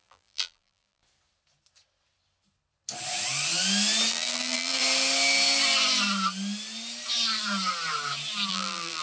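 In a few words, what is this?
rotary tool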